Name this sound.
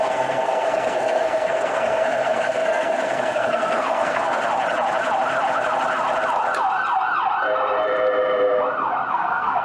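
siren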